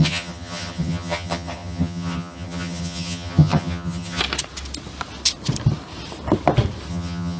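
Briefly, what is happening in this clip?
A kitchen knife slicing and dicing raw peeled potatoes on a wooden cutting board.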